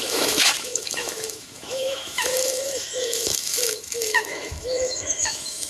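A wild pigeon cooing: a rhythmic run of short, low, soft notes, one of them held longer, repeated in a phrase. A single sharp click sounds just before the cooing begins.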